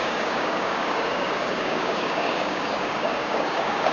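Steady rushing street noise as an Alstom Citadis tram rolls slowly along curved track, with passing road traffic.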